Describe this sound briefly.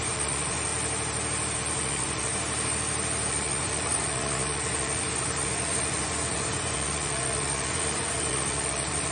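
Mobile scrap car baler's hydraulic power unit running steadily with a constant hum as its grab crane loads a car shell.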